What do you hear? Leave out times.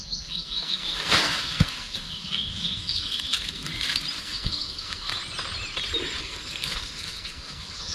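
Small songbirds chirping and twittering in quick short phrases, with a few soft knocks and rustles.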